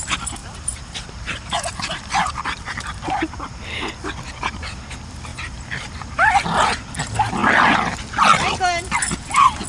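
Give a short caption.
Small dogs playing rough together, chasing and wrestling with short bursts of dog vocalizing.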